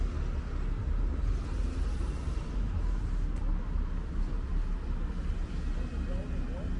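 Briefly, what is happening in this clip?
City street traffic with a double-decker bus's diesel engine running close by, a steady low rumble throughout.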